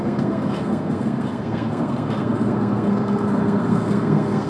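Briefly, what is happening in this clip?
Inside a moving bus: the engine and drivetrain run with a steady low hum and road noise.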